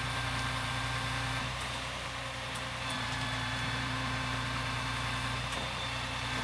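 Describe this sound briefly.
Truck engine running steadily under load with a steady whine, powering a 90-inch truck-mounted hydraulic tree spade as it digs.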